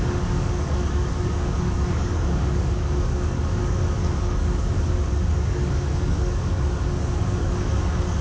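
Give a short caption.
Steady noise of the research vessel Mirai under way at sea: a constant low engine and machinery rumble with a faint steady hum, mixed with wind and the rush of the sea.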